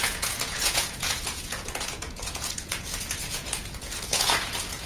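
Crinkling of a trading card pack's foil wrapper being handled, as a run of irregular crackles with a louder cluster near the end.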